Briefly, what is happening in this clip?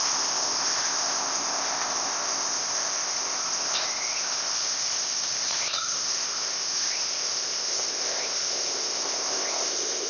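Steady high-pitched chorus of insects calling.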